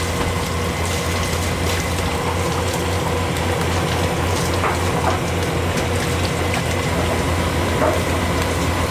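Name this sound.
rice cake extruder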